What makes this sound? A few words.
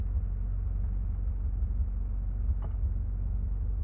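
car engine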